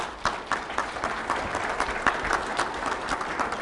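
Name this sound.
applause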